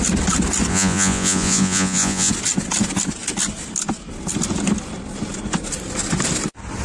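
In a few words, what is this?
ratchet wrench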